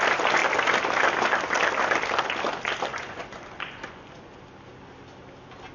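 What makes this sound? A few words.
applause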